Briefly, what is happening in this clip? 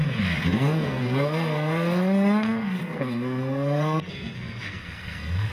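Historic rally cars driven hard one after another, among them a Ford Escort, a Renault 5 Turbo and an Audi Quattro. Their engines rev high, with the pitch climbing and dropping again and again through the gear changes. The sound changes abruptly from one car to the next several times.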